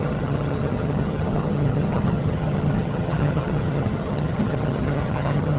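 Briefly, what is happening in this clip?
Inside a Keihan limited express train car running between stations: a steady rumble with a humming tone, and a few faint clicks and knocks now and then.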